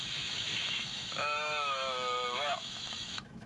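Marine VHF radio loudspeaker hissing with reception static, carrying a long drawn-out hesitant voice sound from the distant sailor in the middle. The static cuts off suddenly near the end as the transmission ends.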